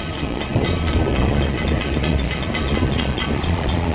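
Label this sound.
crossing bell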